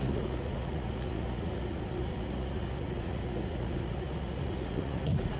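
Steady mechanical hum of the mat room, with one heavy thump about five seconds in: a body landing on the mats during a takedown.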